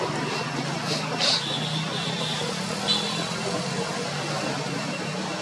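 A motor engine running steadily nearby, with a few short, high chirps about a second in and again about two and a half seconds in.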